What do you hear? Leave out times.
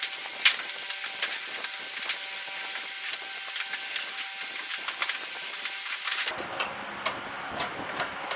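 Red PEX plastic tubing being fed by hand into a coil.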